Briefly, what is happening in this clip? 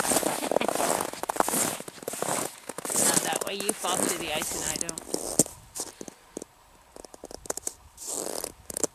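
Footsteps crunching through snow at a walking pace.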